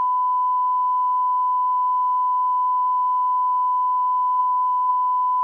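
Steady, pure test tone: the audio line-up reference tone recorded with grey-scale test bars at the head of a videotape. It holds one pitch at an even level and cuts off suddenly near the end.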